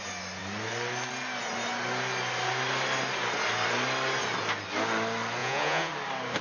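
Lifted Jeep YJ's engine revving hard, its pitch rising and falling several times under throttle, with a hiss of tyres spinning in loose dirt. A sharp knock comes near the end.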